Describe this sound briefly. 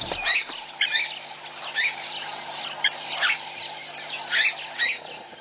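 Evening insect chorus: a regular high-pitched chirping pulse repeating steadily, mixed with many quick falling chirps, over a steady low hum.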